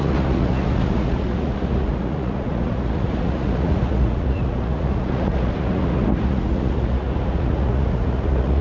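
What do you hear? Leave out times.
Rough sea surf breaking and washing up a stepped concrete sea wall, with strong wind buffeting the microphone.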